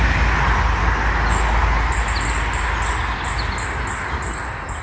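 Outdoor background noise that slowly fades. From about two seconds in, a high-pitched chirping call repeats about three times a second, with a few faint short chirps among it.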